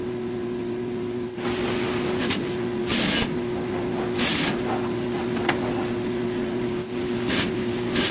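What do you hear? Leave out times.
Stick (arc) welding.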